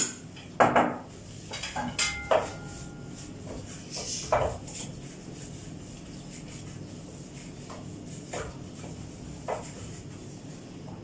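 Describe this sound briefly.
Kitchenware clattering.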